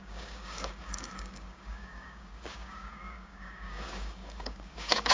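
Crows cawing several times, then a loud, sharp crack with a short rattle of echo near the end: the Tikka T3x CTR rifle in .223 being fired.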